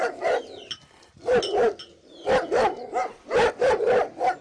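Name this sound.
dog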